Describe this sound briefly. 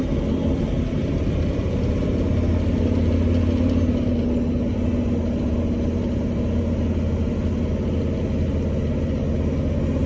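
Detroit Diesel Series 60 straight-six diesel of a Freightliner truck running under way, heard from inside the cab as a steady low drone.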